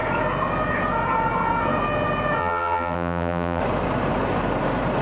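An emergency-vehicle siren sounding in steady tones that step in pitch for about three seconds, then stopping, over a steady low rumble of idling fire engines.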